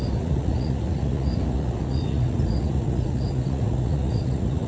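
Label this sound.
cricket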